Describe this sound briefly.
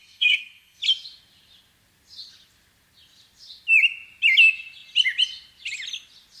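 American robin singing: short whistled caroling phrases, given in runs of three or four with brief pauses between the runs.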